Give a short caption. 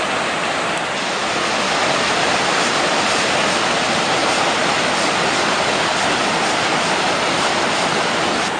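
Steady rushing of falling water from Hiilawe Falls.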